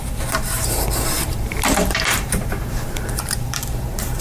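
Hands handling paper die-cuts on a craft mat: rustling and scraping paper with small taps and clicks, loudest in a short crinkly burst about two seconds in, over a low steady hum.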